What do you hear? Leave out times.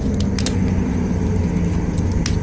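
Wood campfire crackling, with scattered sharp pops over a low steady rumble.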